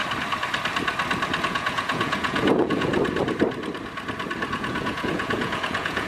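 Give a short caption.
Single-cylinder diesel engines of two-wheel walking tractors running under load as they drive through deep mud, with a rapid, even knocking beat that rises and falls.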